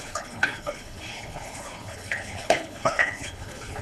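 A spoon stirring a cornflour-and-water slurry in a bowl, with scattered light clicks and taps against the bowl as it is mixed smooth and lump-free.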